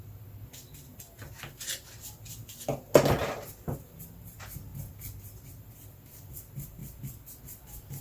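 Wide flat paintbrush scrubbing paint onto a canvas panel in short crosshatch strokes, a rapid run of faint scratchy brushing sounds. One louder, brief sound stands out about two and a half seconds in.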